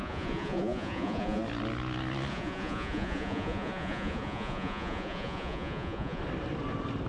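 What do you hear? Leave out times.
Single-cylinder two-stroke engine of a KTM 250 SX motocross bike running under load.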